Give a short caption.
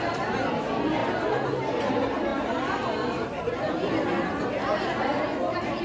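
Crowd chatter: many people talking at once in a steady babble of overlapping voices.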